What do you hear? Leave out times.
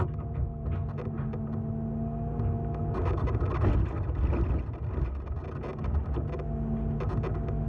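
Hydraulic excavator running, its diesel engine rumbling under a steady whine of several tones.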